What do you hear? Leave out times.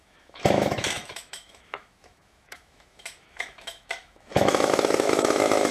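McCulloch Pro Mac 700 two-stroke chainsaw engine being started.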